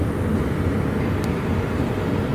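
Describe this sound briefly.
Steady low rumbling noise, like a distant motor or traffic.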